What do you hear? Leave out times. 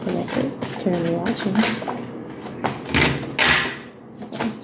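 A deck of tarot cards being shuffled by hand: a run of short, sharp card clicks and flicks.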